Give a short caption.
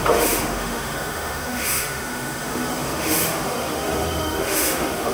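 Thermwood CNC router running, its table and gantry head moving under power.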